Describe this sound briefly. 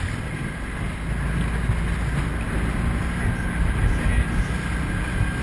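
Small speedboat under way at speed: a steady low rumble of the motor and rushing water, with wind buffeting the microphone and a few small knocks.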